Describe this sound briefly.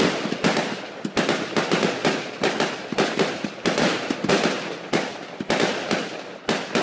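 Fireworks finale barrage.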